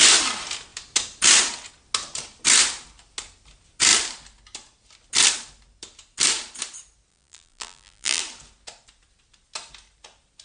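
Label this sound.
impact wrench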